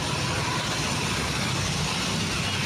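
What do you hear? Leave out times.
Slow city street traffic: cars, motorcycles and trucks running past with their engines humming steadily.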